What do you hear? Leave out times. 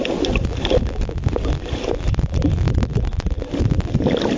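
Muffled, irregular underwater rumbling and gurgling of water moving around a submerged camera, with scattered short clicks and knocks.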